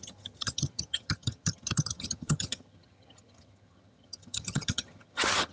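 Typing on a computer keyboard: quick, irregular key clicks for about three seconds, a pause, then a few more clicks, followed near the end by a short rush of breathy noise.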